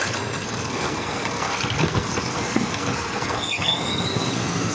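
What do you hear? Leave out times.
Automated side-loader garbage truck running at the curb while its hydraulic arm grabs and lifts a trash cart: steady engine and hydraulic noise, with a few short squeals and occasional knocks of the cart and arm.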